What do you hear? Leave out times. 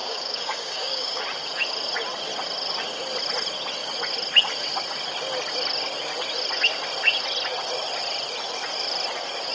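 Wild animal chorus.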